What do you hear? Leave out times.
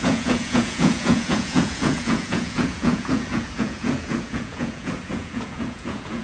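Hunslet Austerity 0-6-0 saddle-tank steam locomotive working a passenger train at a slow plod.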